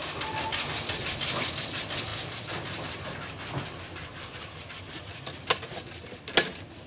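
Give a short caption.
A narrow-gauge steam locomotive working: a rush of steam and wheel noise builds up.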